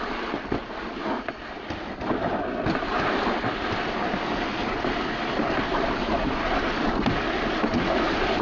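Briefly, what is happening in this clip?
Summer toboggan sled sliding down a concrete trough run: a continuous rough rumble and scrape of the sled against the channel.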